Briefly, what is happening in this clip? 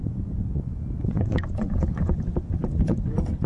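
Fishing reel being cranked.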